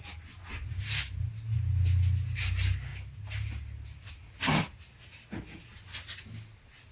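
Rustling and handling noises as cables are moved about and measured with a tape measure, with one sharp knock about four seconds in.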